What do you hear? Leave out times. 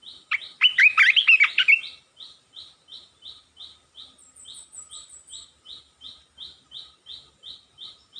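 A bulbul sings three short, loud, bubbling phrases.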